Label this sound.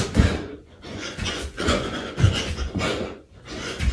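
breathing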